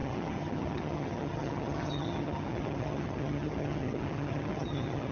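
Steady low outdoor noise throughout, with a bird's short falling chirp repeated three times, about every two and a half seconds. A faint swish about one and a half seconds in as a spinning rod is cast.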